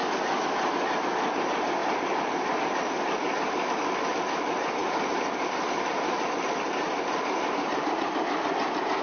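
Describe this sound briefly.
Pielstick diesel engine of an OSE A.351-class Alsthom diesel-electric locomotive running steadily as the locomotive moves slowly past at close range.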